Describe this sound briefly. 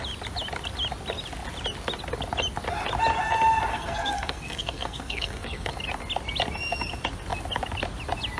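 A brood of ducklings peeping softly and continually while they feed.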